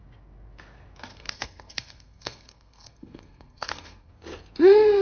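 Crunchy black sesame seed cracker being bitten and chewed: a run of sharp, crisp cracks for a few seconds. Near the end a short, loud hummed 'mmm' from the eater.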